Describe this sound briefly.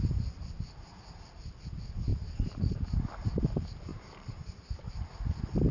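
Wind buffeting the microphone in irregular gusts, over a steady, high chorus of cicadas.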